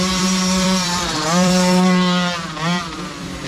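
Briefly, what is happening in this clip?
Several small youth dirt bike engines revving hard as they pass close by, one after another. Their pitch climbs and drops over and over with throttle and gear changes, and the engines overlap.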